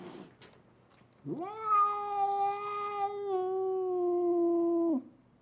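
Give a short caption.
Domestic cat caterwauling in anger at a rival cat: long, steady, drawn-out howls.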